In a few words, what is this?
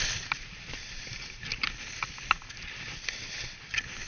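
skis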